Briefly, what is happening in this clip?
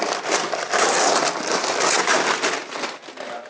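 Masking paper crinkling and green painter's tape being peeled and torn off freshly spray-painted metal window frames, in irregular bursts of rustling and ripping with short pauses between.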